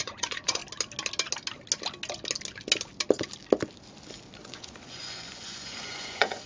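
Quick, irregular clinks of a whisk or spoon against a mixing bowl as pancake batter is stirred, then a steady sizzle of batter frying in a hot pan from about four and a half seconds in, with one sharper click near the end.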